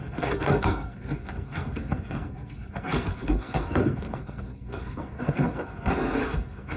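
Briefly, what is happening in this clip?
A cardboard shipping box being opened and unpacked by hand: irregular knocks, scrapes and crackles as the flaps are pulled and folded back, and plastic packaging rustling as the contents are lifted out.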